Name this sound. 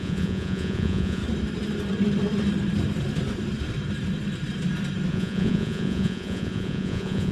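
tram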